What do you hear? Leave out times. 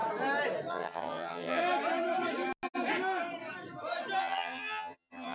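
Several people talking over one another at the same time.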